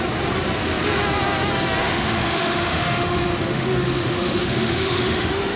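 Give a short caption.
Camera drone's propellers buzzing as it descends to land.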